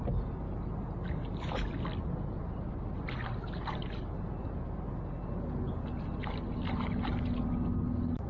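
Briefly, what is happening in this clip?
Small splashes and sloshing water at a bass boat's side as a small largemouth bass is released, with a few short clicks and knocks.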